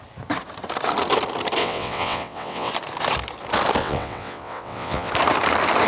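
Brown kraft packing paper pulled from a cardboard box and crumpled, a continuous loud rustling and crackling, with a sharp knock against the box right at the start.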